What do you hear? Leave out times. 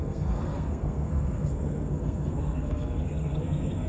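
Outdoor morning ambience: a steady low hum.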